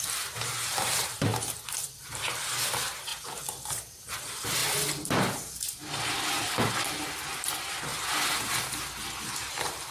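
Hand squeezing and kneading wet, sticky cheese-bread dough of sweet tapioca starch and egg in a bowl, a continual squelching and rustling with a few knocks against the bowl, the loudest about halfway through.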